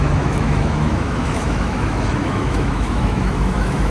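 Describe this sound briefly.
Steady road traffic on a busy street: cars running past with a continuous low rumble.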